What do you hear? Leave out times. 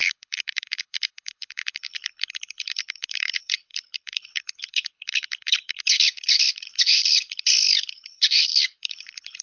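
Swiftlets twittering in a dense, fast high chatter.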